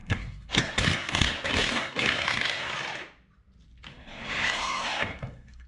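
Power wrench spinning out a BMW E36 rear camber arm bolt from its captive nut in the subframe, run twice: a long run, then a shorter one whose pitch rises and falls as it spins up and winds down.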